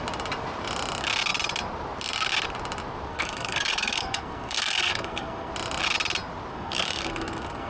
Water, Wood & Steel, Seattle, WA, USA - Water, Wood & Steel
Incoming swells moving a steel ladder, it's brackets squeaking against a damp wood pylon, which has been slowly coming loose over the years.
Sony PCM-MD50
August 2013